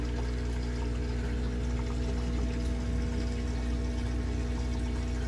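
Aquarium equipment running steadily: a low motor hum with a few steady tones, under water pouring and bubbling from the air stone.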